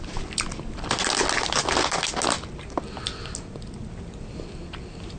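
Plastic snack bag crinkling as it is handled, a dense run of crackles between about one and two and a half seconds in, then only a few faint crinkles.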